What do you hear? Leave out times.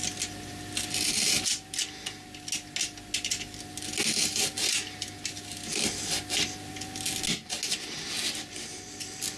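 Knife blade cutting a piece of hard felt on a hard worktop: irregular scraping strokes and sharp clicks as the blade draws through the felt and taps the surface.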